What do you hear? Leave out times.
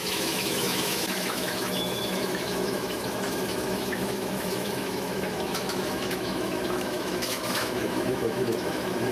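Whole green bell peppers frying in a kadai of hot oil: a steady sizzle and bubbling.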